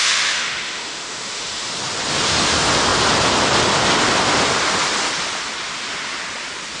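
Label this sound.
ocean waves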